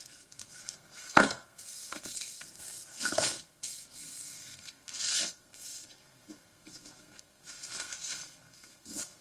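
Hands rubbing and pressing a paper-covered insert down into a laser-cut MDF wood frame: repeated dry rubbing and scraping swishes of skin and paper on wood. A single sharp knock about one and a half seconds in is the loudest sound.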